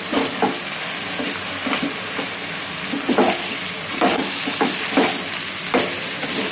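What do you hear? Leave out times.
Wooden spatula stirring soaked flattened rice into frying vegetables in a pan over a steady sizzle, with irregular knocks of the spatula against the pan.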